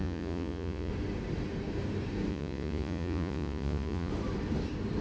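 Empty coal train's hopper cars passing directly below, a loud steady rumble of wheels on rail.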